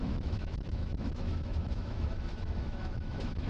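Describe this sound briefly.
Bus running along a road, heard inside the cabin: a steady low engine and road rumble with scattered knocks and rattles.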